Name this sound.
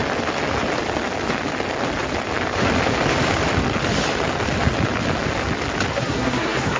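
rain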